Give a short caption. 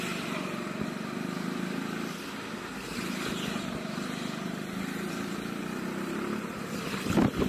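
Hire go-kart engine running on track, its pitch rising and falling as it accelerates and slows through the corners.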